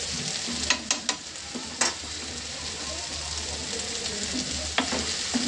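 Chicken pieces with onion leaves and vegetables sizzling steadily in a frying pan on medium-high heat, with a few sharp clicks about a half to one and a half seconds in. Near the end a wooden spatula starts stirring the food in the pan.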